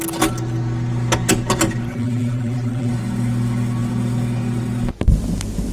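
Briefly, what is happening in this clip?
A stereo amplifier's knob is turned, and the record player's tonearm is set down on a vinyl record: a low steady hum with a handful of sharp stylus clicks and crackles.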